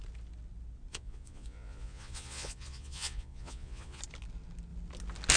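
Paper burger wrapper rustling and crinkling as it is handled, with a louder crinkle near the end. A steady low hum runs underneath.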